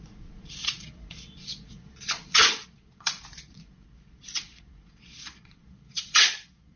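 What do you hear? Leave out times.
Brown tape pulled off the roll and torn in short, sharp rips, with lighter rustles and taps as the pieces are pressed onto the screen-printing mesh.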